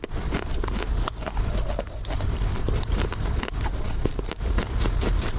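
Close-miked chewing of dry loess clay: a dense run of gritty crunches and crackles over a low rumble.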